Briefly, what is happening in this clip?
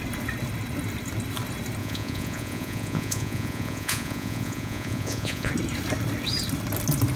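Thin stream of water running from a kitchen faucet onto a ceramic plate.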